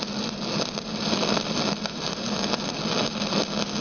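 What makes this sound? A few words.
crackling noise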